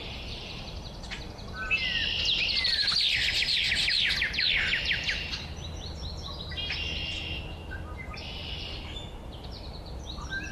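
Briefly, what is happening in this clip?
Birds singing.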